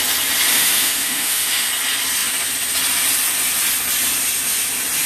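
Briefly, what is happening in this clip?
CNC plasma cutter torch cutting sheet metal: a steady hiss of the plasma arc and its air jet, swelling a little now and then.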